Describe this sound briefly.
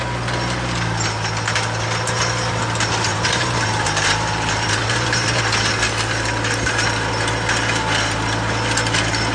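New Holland tractor's diesel engine running steadily under load with a constant whine, while the spring tines of a 13-tine duckfoot cultivator drag through dry clods with continuous rattling and scraping of soil and stones.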